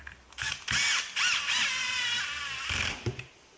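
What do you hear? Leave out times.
Cordless drill-driver tightening screws into a pruning shear's metal head.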